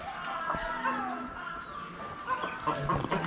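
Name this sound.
animal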